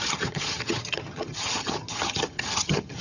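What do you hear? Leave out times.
Slime being squeezed and kneaded by hand, some of it mixed with foam beads: dense, irregular crackling and popping.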